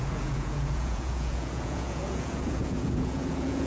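Steady low rumble of road traffic and idling vehicles, with wind buffeting the microphone and faint voices.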